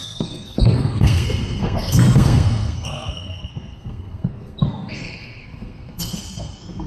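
A soccer ball kicked and bouncing on a hardwood gym floor, several separate knocks that echo round the hall, with short high squeaks from sneakers on the floor.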